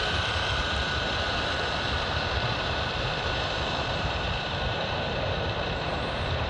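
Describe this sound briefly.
Steady outdoor rumble of wind on the microphone.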